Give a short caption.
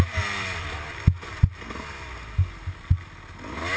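Kawasaki dirt bike engine revving up and down on a rough trail, heard from a helmet camera, with frequent sharp knocks and clatter over bumps.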